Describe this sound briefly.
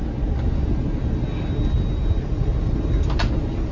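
Steady low rumble of an Airbus A321 cabin at the gate during boarding, with a few sharp clicks and faint passenger murmur.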